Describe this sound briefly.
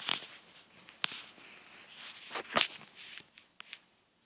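Close handling and rustling noise.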